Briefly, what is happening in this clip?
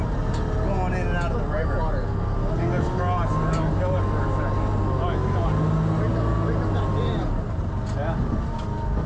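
Sherp amphibious ATV's diesel engine running steadily with a low drone.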